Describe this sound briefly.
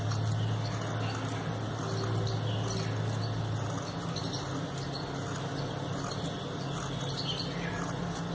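Scissors making many small snips into a strip of crepe paper, cutting a fine fringe along its edge, over a steady low hum.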